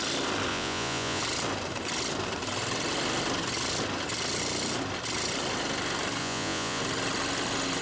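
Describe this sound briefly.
Wildfire 300 4x4 ATV engine starting on choke.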